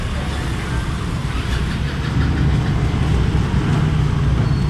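Steady low engine rumble, like a vehicle idling, growing a little louder about two seconds in.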